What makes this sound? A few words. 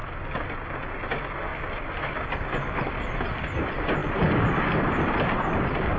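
rumbling noise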